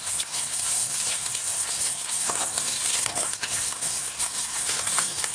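Rohu fish steaks sizzling and crackling steadily in hot oil in a kadhai, frying to a golden brown. A few light clicks come as a perforated metal skimmer moves the pieces, about two and a half and three and a half seconds in.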